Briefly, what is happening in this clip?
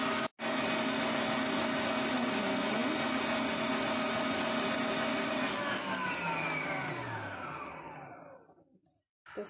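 Kitchen stand mixer's motor running steadily at high speed, its wire whisk beating eggs in a stainless steel bowl.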